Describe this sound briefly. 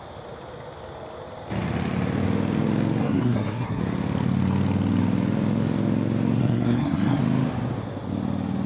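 Low background noise.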